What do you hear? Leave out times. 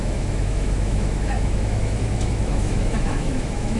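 Inside the cab of a Scania N320 city bus on the move: steady engine and road noise.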